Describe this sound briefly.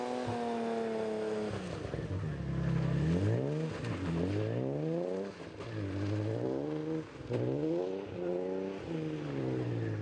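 BMW E36 3 Series rally car's engine worked hard through a corner, revving up and dropping off again and again as the throttle comes on and off.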